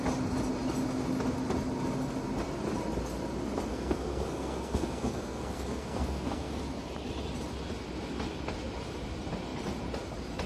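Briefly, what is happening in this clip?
Kalka–Shimla narrow-gauge toy train running, heard from a carriage window: a steady rumble of wheels on rail with scattered sharp clicks over the track.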